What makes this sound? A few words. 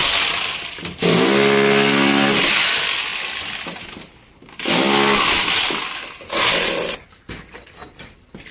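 rotary hammer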